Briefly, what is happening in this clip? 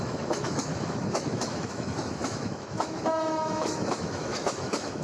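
Passenger train running on curving track.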